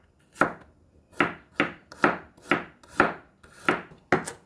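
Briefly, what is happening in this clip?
Kitchen knife slicing mushrooms and garlic cloves on a wooden cutting board.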